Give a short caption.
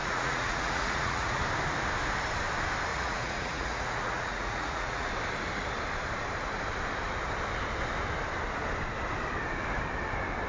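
Radio-controlled foam flying wing's 2200 kV brushless motor and propeller in flight, with heavy wind rush over the onboard microphone.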